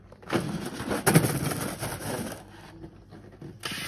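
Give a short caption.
Slime being handled by hand: irregular squishing, crackling and scraping.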